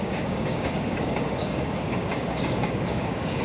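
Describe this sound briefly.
Container freight train's wagons rolling steadily past, a continuous rumble with the wheels clicking on the track.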